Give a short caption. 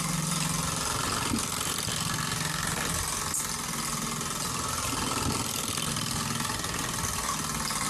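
Mamod SR1A live-steam model steam roller running, its small single-cylinder steam engine working steadily with a constant hiss of steam.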